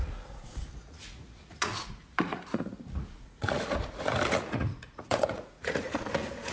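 Clatter of making coffee: two sharp knocks about two seconds in, then a couple of seconds of rapid rattling and clicking.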